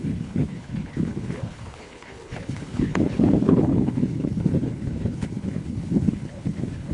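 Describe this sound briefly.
Wind gusting over the camcorder microphone in irregular rumbling bursts.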